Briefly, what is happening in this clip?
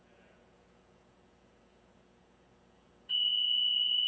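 Aetrium 6000 bubble tester running with a steady electrical hum and high whine.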